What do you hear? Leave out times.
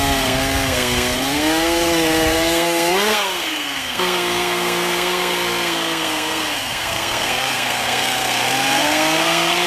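Stihl chainsaw cutting a notch into a log, the engine note dropping as the chain bogs into the wood and rising again as it revs free, over and over.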